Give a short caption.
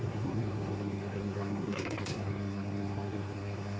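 Steady low machine hum.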